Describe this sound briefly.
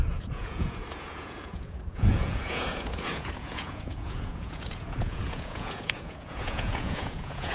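Climbing gear (carabiners and quickdraws) clinking on a harness.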